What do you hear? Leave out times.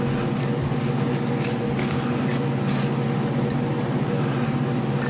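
Steady background hum with faint light scratches and ticks from handling a fly in a tying vise.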